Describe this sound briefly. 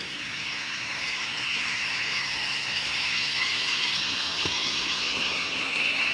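HO-scale model train running: a model BB 67601 diesel locomotive hauling three-axle tank wagons, its motor running and the wheels rolling and ticking on the rails.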